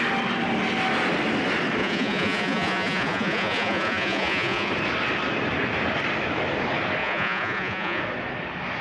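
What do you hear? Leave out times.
ANA Boeing 787-8's Rolls-Royce Trent 1000 turbofans at takeoff thrust as the airliner rolls past down the runway.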